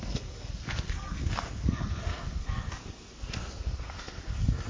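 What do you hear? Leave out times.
Footsteps of a hiker walking on a dirt and rock forest trail: an uneven run of dull thuds, heard close up on the walker's own microphone.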